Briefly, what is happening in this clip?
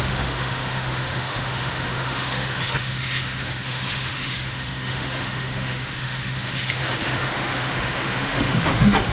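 Kitchen tap running steadily onto a wooden cutting board and fish, over a steady low hum.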